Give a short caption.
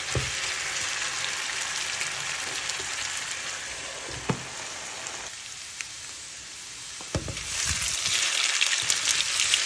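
Diced potatoes sizzling in hot oil in a frying pan, stirred with a wooden spatula that knocks against the pan now and then.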